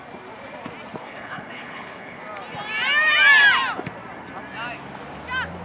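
Several high-pitched voices shouting at once for about a second, a little past the middle, with a couple of shorter calls after it: people at a youth soccer game calling out during play.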